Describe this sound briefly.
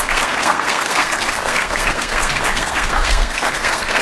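Audience applauding, with many hands clapping at once.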